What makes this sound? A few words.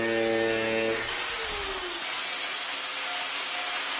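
angle grinder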